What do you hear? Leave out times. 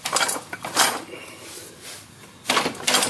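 Sharp metal clanks and knocks, about a dozen, as a repaired steel scooter kickstand is worked and pried at its pivot. The kickstand is stiff and out of true.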